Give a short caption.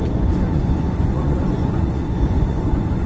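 Steady cabin noise inside a Boeing 757-200 with its engines running: an even rumble with a few steady hums, and a couple of faint clicks.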